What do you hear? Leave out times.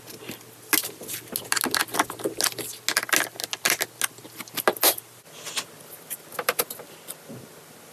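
Hand screwdriver driving screws to fasten a metal cabinet hinge onto an acrylic sheet: irregular runs of small, sharp metallic clicks and ticks as the bit turns in the screw heads and the hinge parts knock together.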